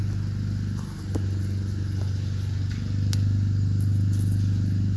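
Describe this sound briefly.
Hands digging and rummaging through loose potting soil in a plastic container, with scattered rustles and clicks, over a steady low hum.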